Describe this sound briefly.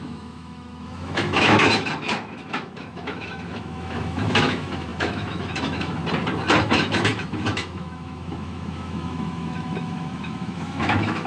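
Komatsu crawler excavator's diesel engine running steadily as it works rocky ground, with frequent sharp clanks and knocks of steel on stone.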